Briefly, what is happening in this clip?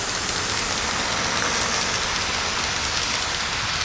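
Kato E233 Chuo Line model electric train running along its track, a steady rushing rattle of wheels on rail and motor.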